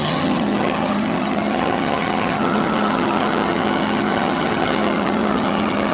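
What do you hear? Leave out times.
Heavy diesel engine of a landfill bulldozer running under load.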